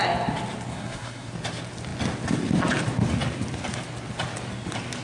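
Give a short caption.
Horse hoofbeats on the sand footing of an indoor arena as horses canter and jump.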